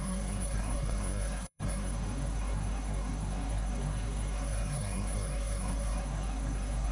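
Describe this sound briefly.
Steady electrical mains hum with its string of overtones.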